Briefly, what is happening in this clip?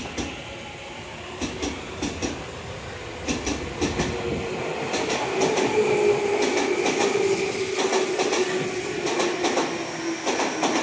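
Tobu 9000-series armature-chopper-controlled electric train pulling into a station and slowing, with a whine that falls in pitch as it slows and repeated clicks of the wheels over rail joints.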